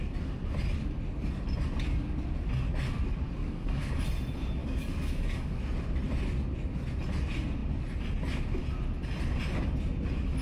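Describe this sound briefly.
Empty BOXNHL open freight wagons rolling past: a steady rumble of steel wheels on rail with a run of clickety-clack over the rail joints.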